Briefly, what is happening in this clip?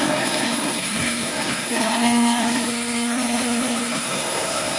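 CNC oscillating knife cutting machine running as its cutting head travels across the conveyor table.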